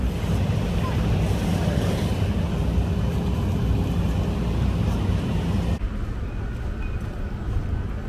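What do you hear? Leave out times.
City street traffic noise.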